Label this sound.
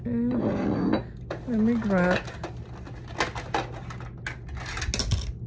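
paper clip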